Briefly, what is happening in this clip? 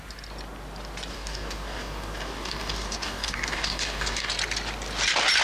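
A woman is seized during a struggle.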